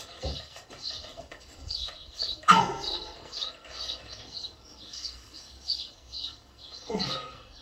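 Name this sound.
bird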